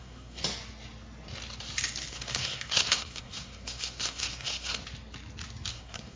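A single knock about half a second in, then a quick, irregular run of clicks and clatters, like small hard objects being handled, for about five seconds.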